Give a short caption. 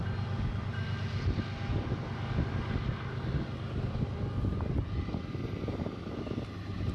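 Diesel-electric locomotives at the head of a BNSF intermodal train, their engines running with a steady low drone.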